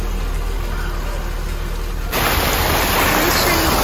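Steady low rumble of a car driving, heard from inside the cabin; a little over two seconds in it cuts abruptly to the steady rushing of river water pouring over a small cascade.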